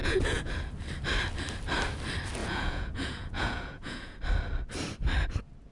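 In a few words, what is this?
woman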